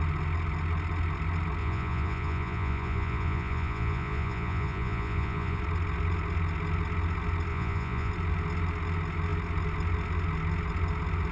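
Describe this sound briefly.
Straight-piped 2004 Ford F-250's 6.0L Power Stroke V8 turbodiesel idling with a steady low pulse.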